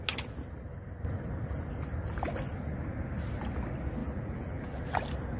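A fish, a crucian carp, splashing at the pond surface: three short, sharp splashes over a steady low rumble.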